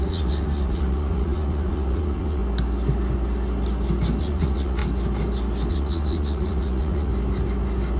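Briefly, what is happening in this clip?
A 440C steel knife blade being stroked back and forth across a wet fine-grit (4000) water stone, a run of repeated soft scraping strokes as the convex edge is refined on the last stone before stropping. A steady low hum runs underneath.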